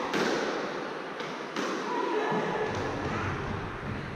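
Squash rally: a string of sharp hits as the ball is struck by rackets and smacks off the court walls, echoing in the enclosed court, with players' footsteps on the wooden floor.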